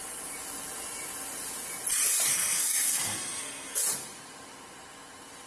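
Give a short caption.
HDPE bottle extrusion blow molding machine running with a steady hum, broken by several short bursts of compressed-air hiss from its pneumatic valves and cylinders.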